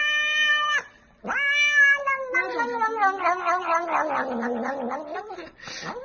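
A cat yowling in long, drawn-out meows while it licks paste from a tube. The first call holds steady, the second is longest, falling in pitch and turning rough, and a short third call comes near the end.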